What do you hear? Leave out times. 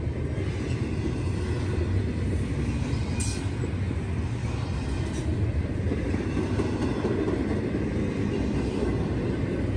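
Double-stack intermodal container well cars of a freight train rolling past close by, giving a steady heavy rumble of wheels on rail.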